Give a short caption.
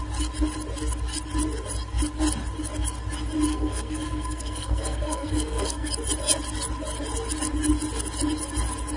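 A small red metal fan running, very faint.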